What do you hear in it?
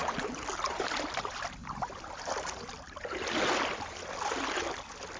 Soundscapes > Nature
A recording of me wading through water knee dip.
recording, Re, ambience, flowing